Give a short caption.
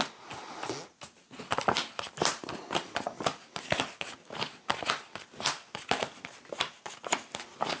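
A deck of fortune-telling cards being shuffled by hand.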